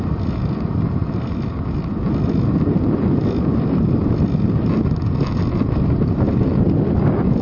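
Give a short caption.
Wind buffeting and road rumble from a bicycle riding along a street, picked up by a handlebar-mounted GoPro Hero 2.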